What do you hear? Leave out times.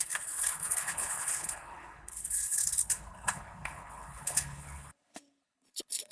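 Old polarizer film being peeled off the glass of an LCD panel: a crackling, ripping sound of plastic film coming away, with small clicks.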